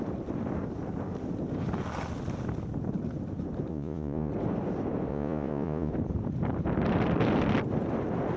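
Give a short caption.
Wind rushing over a 360 camera's microphone as a skier glides downhill, with the hiss of skis sliding on packed snow, swelling and easing with each turn.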